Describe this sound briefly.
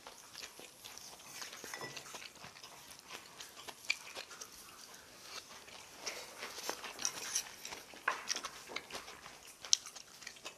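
Eating sounds: chewing and crunching of food, with many small clicks of chopsticks and a spoon against bowls and plates.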